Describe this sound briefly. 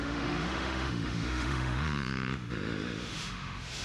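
Dirt bike engines revving and shifting as racers ride past on a dirt trail, one bike after another. The pitch keeps surging and dropping with throttle and gear changes.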